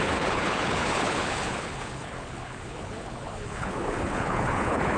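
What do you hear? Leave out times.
Surf breaking on a sandy beach.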